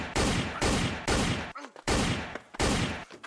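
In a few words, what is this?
gunshot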